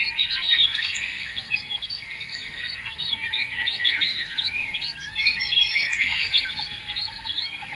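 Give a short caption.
A chorus of small birds chirping and twittering densely and without pause.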